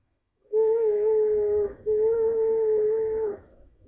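A young girl moaning in distress: two long, even-pitched wails, each about a second and a half, with a brief break between them.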